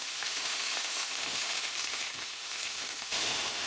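Freshly added snap peas and sliced bell peppers sizzling in hot oil in a stainless steel pan over medium-high heat: a steady hiss with a few sharp crackles. Near the end a spatula begins stirring and scraping the vegetables around the pan.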